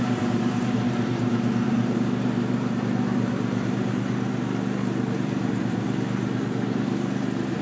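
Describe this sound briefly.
Riding lawn mower's engine running steadily as the mower travels across a field.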